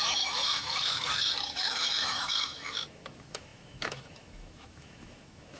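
Rustling and scraping handling noise as a hand moves plush toys and objects around, stopping about two and a half seconds in. A couple of light clicks follow.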